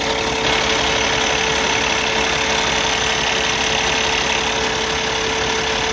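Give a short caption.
Cummins ISX15 inline-six diesel engine idling steadily.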